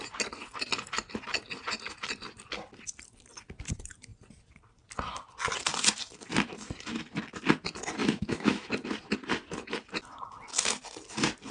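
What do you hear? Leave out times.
Close-miked eating sounds: noodles in cream sauce being slurped and chewed.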